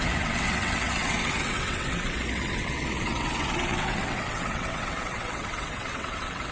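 Heavy diesel engine of construction machinery running steadily, a constant low rumble under a broad hiss.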